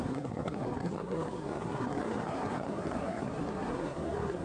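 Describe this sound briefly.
Constant wind rushing on the microphone.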